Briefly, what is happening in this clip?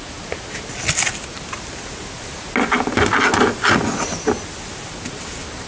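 Handling noise in a quiet small room.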